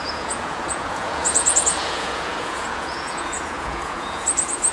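Small birds chirping: a quick run of high notes about one and a half seconds in and another near the end, with a few single calls between, over a steady outdoor background hiss.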